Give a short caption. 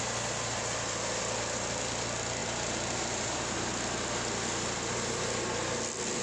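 LASKI F500H stump grinder's engine running steadily.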